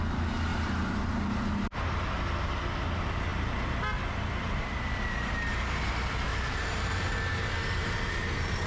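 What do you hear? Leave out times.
Auto-rickshaw engine running steadily under way through busy city traffic, with road noise and horns sounding in the traffic.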